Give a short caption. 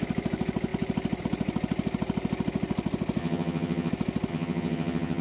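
Small boat's motor running steadily, a fast, even putter with no change in speed.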